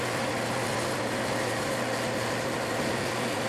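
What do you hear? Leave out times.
Metal lathe running under a facing cut.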